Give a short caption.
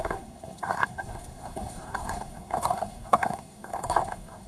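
Casting reel clicking and ticking irregularly as it is cranked under a heavy load, a big catfish fighting on the line.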